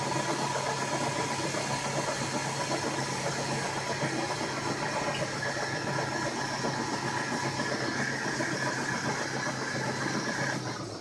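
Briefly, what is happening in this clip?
Electric countertop blender motor running steadily as it beats eggs, sugar and vanilla for a sponge-cake batter.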